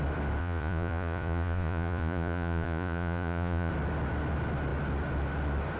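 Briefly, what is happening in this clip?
Quadcopter's electric motors and propellers whirring steadily in flight, heard close from the onboard camera, with a steady high whine over a low hum.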